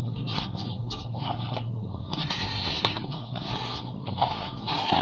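Rubber inner tube being pulled out from inside a scooter's rear tyre, rubbing and scraping against the tyre and rim in irregular bursts, over a steady low machine hum.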